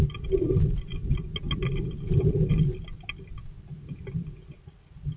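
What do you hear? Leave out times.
Muffled rustling and low rumbling with faint scratchy ticks inside a nest box, as a great tit sitting in it shifts its feathers and feet.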